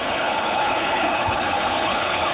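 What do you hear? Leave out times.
Basketball dribbled on a hardwood arena court, a few separate bounces heard over the steady murmur of the crowd in a large hall.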